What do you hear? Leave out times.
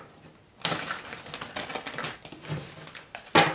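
A deck of tarot cards shuffled by hand, the cards rustling and clicking against each other in a string of short bursts with brief pauses between them.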